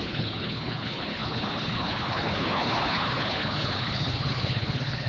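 Steady engine, road and wind noise from a vehicle being driven along a road, with a swell of noise about two and a half seconds in as another car passes alongside.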